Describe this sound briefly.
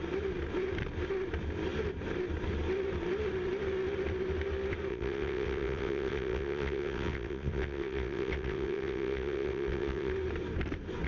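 Grand Prix racing hydroplane's engine running hard at racing speed, heard from inside the cockpit, with a steady wavering drone over the rush of wind and water.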